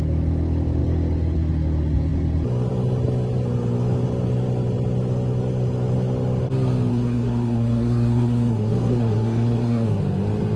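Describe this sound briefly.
Quad bike engines running at a steady throttle.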